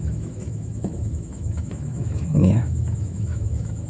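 Low steady background hum with a couple of faint clicks, and a short spoken phrase a little past halfway.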